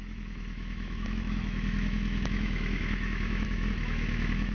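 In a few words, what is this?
motorcycle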